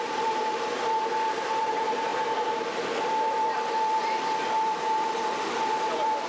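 A high, steady Morse code tone keyed on and off in long and short dashes and dots: the restored 1959 RCA H-Set transmitter sending its CW dedication message on the air. It sounds over a steady rushing noise from the running transmitter equipment.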